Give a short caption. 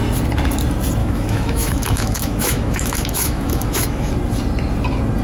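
Hands stretching, squeezing and pressing a clay-and-icing hybrid slime, giving irregular soft crackles and pops: the sizzle of icing slime.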